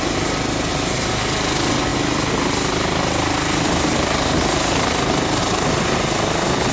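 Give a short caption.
Airbus H145 (EC145 T2) helicopter hovering low, its twin turboshaft engines, main rotor and Fenestron tail rotor running steadily with a high whine on top.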